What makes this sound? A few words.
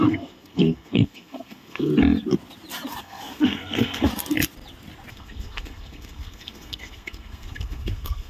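pig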